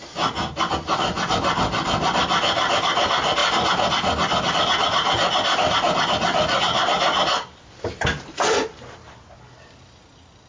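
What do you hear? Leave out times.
A hand file rasping back and forth across the cut end of a 1½-inch exhaust pipe to flatten the edge, in long runs of quick strokes with short breaks.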